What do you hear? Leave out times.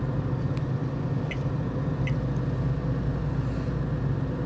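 Steady electrical hum of a refrigerated ice cream vending machine's cooling unit.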